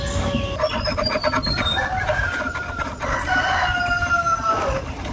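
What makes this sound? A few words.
rooster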